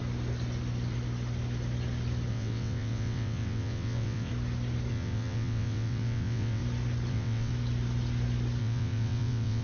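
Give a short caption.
Aquarium pump running with a steady low mains hum, over a constant light wash of moving water.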